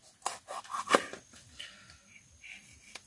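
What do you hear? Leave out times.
Kitchen knife slicing a green bell pepper on a plastic cutting board: irregular sharp knocks of the blade hitting the board, with short crisp crunches as it cuts through the pepper.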